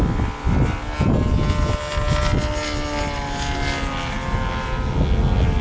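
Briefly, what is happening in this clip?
Glow engine of a radio-control model airplane running in flight overhead, its pitch wavering up and down.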